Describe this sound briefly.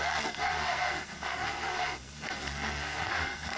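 Water rushing and rumbling over an underwater camera housing towed on a fishing line during the retrieve.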